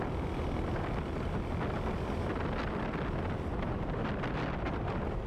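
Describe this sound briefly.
Engine of the vehicle carrying the camera running under way.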